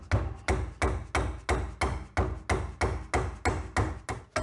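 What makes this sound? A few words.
hammer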